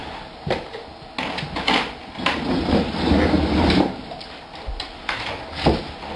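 Steel dog food bowls knocking and clanking on a wooden floor: several sharp single knocks, with a louder stretch of clatter in the middle.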